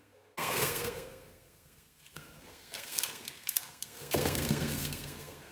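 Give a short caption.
A cardboard box being handled and its lid lifted open.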